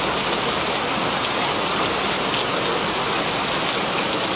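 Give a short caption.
Steady rain falling: an even, dense hiss with a fine patter of individual drops.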